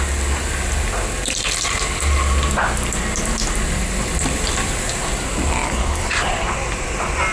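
Squid balls deep-frying in hot oil in a wok: a steady sizzle with scattered crackles and pops.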